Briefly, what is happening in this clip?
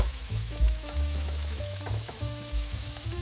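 Oil sizzling in a nonstick frying pan as shredded cabbage and beaten egg fry into a cabbage pancake, with chopsticks clicking and scraping as the cabbage is spread.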